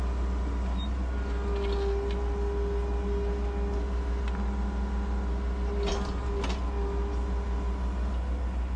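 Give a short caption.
Excavator digging a trench, heard from inside the cab: the diesel engine runs with a steady low drone under load, a higher whine comes and goes as the hydraulics work the boom and bucket, and a few sharp knocks sound as the bucket strikes gravel and soil.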